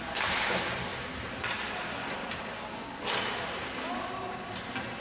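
Ice hockey play: several sharp knocks and cracks of puck, sticks and boards, the loudest about half a second and three seconds in, each echoing in the arena.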